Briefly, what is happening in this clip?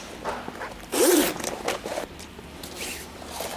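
Zipper on a rooftop tent's fabric cover being pulled open in a series of short rasps, separating the cover's top portion from its zipper strip.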